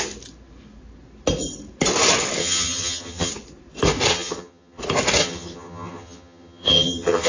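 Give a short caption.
Metal teaspoon scooping dried minced onion flakes from a plastic container and tipping them into a glass mason jar. The spoon clinks with a short ring on the jar several times, between stretches of dry rustling and scraping of the flakes.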